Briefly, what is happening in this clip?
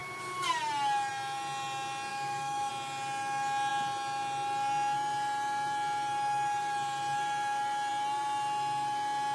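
DeWalt benchtop thickness planer running, a steady electric motor whine.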